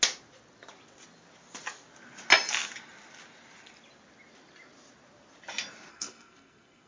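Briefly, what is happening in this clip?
Handling noise from front strut mount parts turned over in the hands: a scatter of sharp clicks and knocks.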